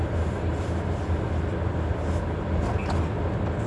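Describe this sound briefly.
Steady low vehicle rumble heard inside a car cabin.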